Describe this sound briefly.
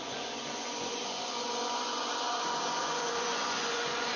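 Scag zero-turn riding mower running with its blades engaged while cutting grass: a steady engine drone and blade whine that grows louder as it approaches.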